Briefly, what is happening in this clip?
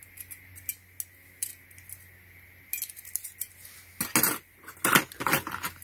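Stainless steel worm-drive hose clamps clinking and jingling as they are handled and rummaged through in a plastic storage case. Scattered light clinks.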